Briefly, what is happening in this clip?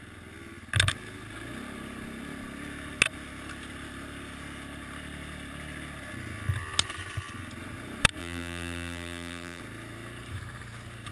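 Quad (ATV) engine running at riding speed along a rough dirt trail, with frequent sharp knocks and rattles.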